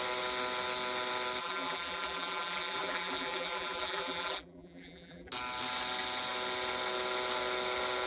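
Cordless drill motor whining steadily as it spins a radio knob against a scouring sponge to polish off spin marks. It stops for about a second near the middle, then starts again.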